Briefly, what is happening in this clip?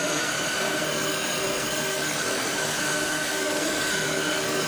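Two-spindle CNC router with its spindle running and routing into MDF: a steady rushing machine noise with a high whine that shifts pitch slightly now and then.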